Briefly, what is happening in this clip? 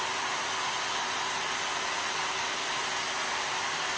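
Electric cold fogger's blower motor running steadily, hissing out a fine spray mist, with a faint steady hum under the rushing air.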